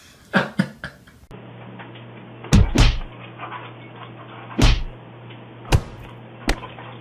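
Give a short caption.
A cat's paw slapping at a dog's face.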